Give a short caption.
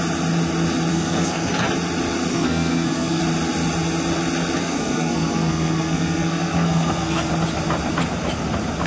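Electric hydraulic pump of an RC CAT 336 hydraulic excavator model running as a steady hum that wavers and briefly drops as the boom, arm and bucket are worked.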